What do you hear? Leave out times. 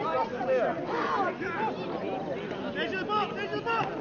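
Shinty players shouting and calling to one another across the pitch, several distant voices overlapping.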